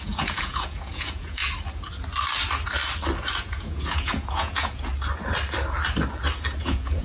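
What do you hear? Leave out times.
A person chewing and crunching raw green vegetables close to the microphone.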